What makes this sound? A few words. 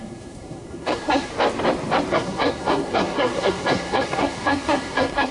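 steam locomotive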